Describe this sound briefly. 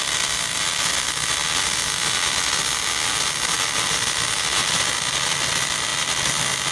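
Gas-shielded MIG welding arc burning steadily as a fillet bead is run.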